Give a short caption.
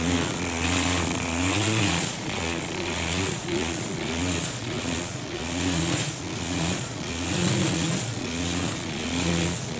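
Husqvarna 542RBS 42cc two-stroke backpack brush cutter running near full throttle while cutting thick grass with its string head.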